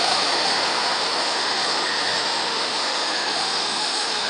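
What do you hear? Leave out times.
Helicopter running on the ground with its rotor turning: a steady rushing noise with a faint high turbine whine, slowly getting quieter.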